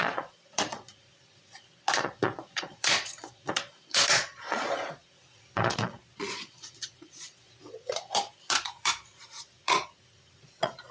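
Glass and ceramic dishes handled on a kitchen countertop: a quick run of knocks, clinks and scrapes as they are set down and moved and the lid comes off a ceramic bowl. A faint steady low hum runs underneath.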